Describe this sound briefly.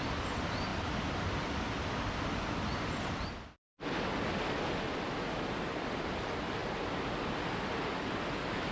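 Steady rushing of river water.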